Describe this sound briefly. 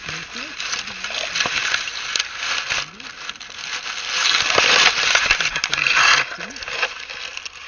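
Wind buffeting the action-camera microphone of a tandem paraglider in flight, a low rumble.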